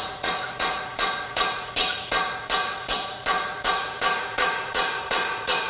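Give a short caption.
Hand hammer striking metal: a few scattered knocks.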